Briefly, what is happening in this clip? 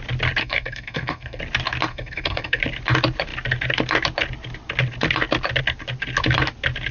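Fast typing on a mechanical keyboard with Akko Penguin silent tactile switches, MT3-profile PBT keycaps, an FR4 plate and a Tofu60 aluminium case, a dense run of keystrokes.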